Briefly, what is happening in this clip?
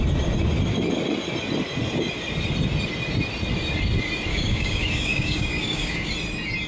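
X61 electric commuter train braking as it comes into a station.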